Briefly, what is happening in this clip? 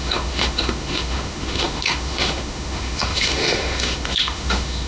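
Close-up eating sounds: crab and seafood fried rice being bitten and chewed, with many sharp, irregular crunches.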